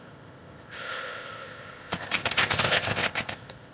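A deck of tarot cards being shuffled by hand. A soft sliding hiss starts about a second in, then a quick, dense run of card clicks lasts a little over a second.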